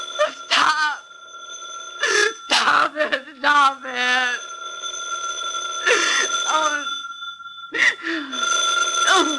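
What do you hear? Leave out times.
A telephone bell ringing.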